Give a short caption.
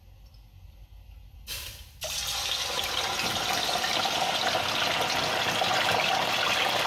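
Raw potato sticks going into hot sunflower oil in a deep pot, for the first fry of homemade chips.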